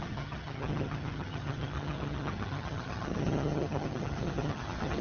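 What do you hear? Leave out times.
Công nông three-wheeled farm truck's single-cylinder diesel engine running under a load of sand, a fast steady chugging.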